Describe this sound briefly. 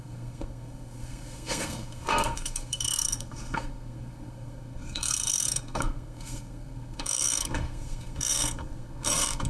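Half-inch drive ratchet with a 5/8 socket turning the propeller nut on a Mercury 7.5 hp outboard's prop shaft.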